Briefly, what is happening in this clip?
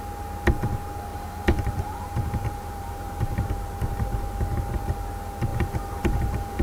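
Irregular clicks and taps from a laptop being operated while a list is scrolled, over a steady thin whine and a low rumble.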